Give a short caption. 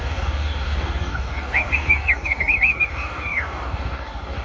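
An engine running steadily at low revs.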